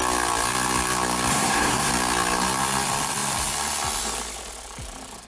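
Cordless electric ratchet running steadily for about six seconds on the steering wheel's center nut, starting and stopping abruptly.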